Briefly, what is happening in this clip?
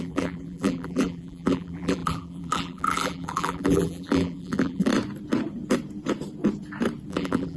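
A person biting and chewing chalk close to the microphone.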